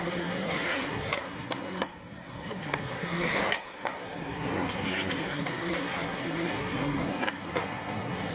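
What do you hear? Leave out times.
Ice hockey skates scraping and carving on the ice close to the net, with several sharp knocks of sticks and puck against the goalie's pads and the net, over a steady rink hum.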